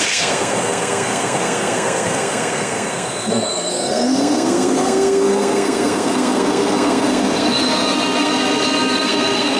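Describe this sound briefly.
CNC router spindle running with its dust extraction on, milling the MDF spoilboard: a steady high hum over the rush of the extractor.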